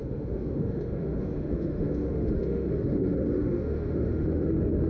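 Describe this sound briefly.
Motor scooter engine running under way, with a steady low rumble of road and wind noise.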